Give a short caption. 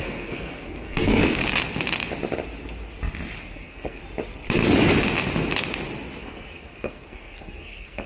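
Aerial fireworks shells bursting.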